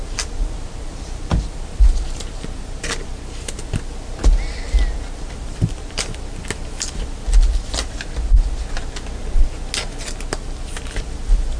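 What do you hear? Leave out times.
Scattered sharp clicks and taps with a few low thumps at irregular times, from trading cards and their packs being handled.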